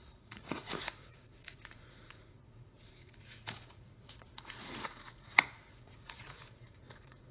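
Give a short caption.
Hands handling cardboard firework packages: scattered knocks as boxes and tubes are picked up and set down, with rustling between, over a low steady hum.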